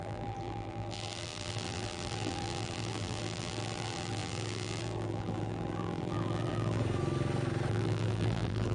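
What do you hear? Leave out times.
Diesel locomotive approaching at speed.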